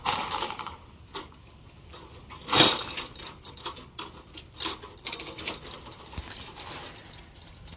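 Handling noise: a sleeve brushing over the microphone and scattered light clicks and rattles around a wire-mesh rabbit cage, loudest about two and a half seconds in.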